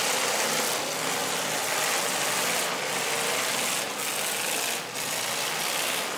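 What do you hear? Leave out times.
Several demolition derby cars' engines running loudly, with a few sharp knocks as the cars collide.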